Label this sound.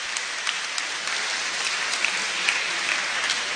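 applause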